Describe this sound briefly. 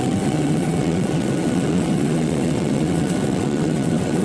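Steady jet airliner cabin noise in flight just after takeoff: the low rush of engines and airflow heard from inside the passenger cabin.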